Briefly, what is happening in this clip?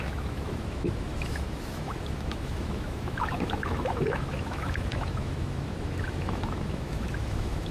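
Kayak paddling.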